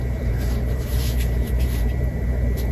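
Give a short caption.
Steady low background hum, with faint soft rustling as cotton fabric squares are handled and flipped.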